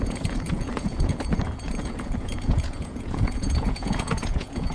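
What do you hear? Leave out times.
Mountain bike rattling and clattering over loose rocks and stones on a fast descent, a continuous dense run of knocks from tyres, frame and drivetrain, over a constant low rumble.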